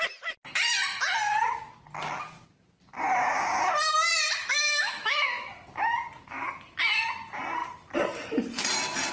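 A dog whining and yipping in a series of short high calls that bend in pitch, with one longer wavering whine about three and a half seconds in.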